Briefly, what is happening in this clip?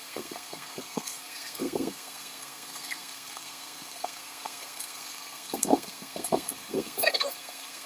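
Lansones fruit being peeled by hand and eaten close to the microphone.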